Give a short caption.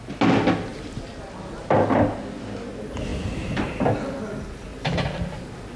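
Pool shot on an English pool table.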